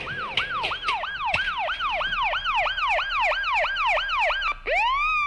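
Police car siren in a fast yelp of about three rising-and-falling sweeps a second. About four and a half seconds in it switches to one slow rising wail that levels off and fades.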